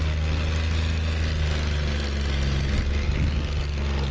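Tractor diesel engines working hard under full load in a tractor tug-of-war, the green John Deere's exhaust pouring black smoke. A loud, steady low drone whose pitch shifts slightly a couple of times.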